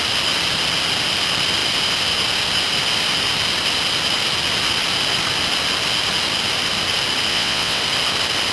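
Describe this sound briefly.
Steady rushing wind noise on a camera mounted low on a moving motorcycle, with a constant high hiss over it.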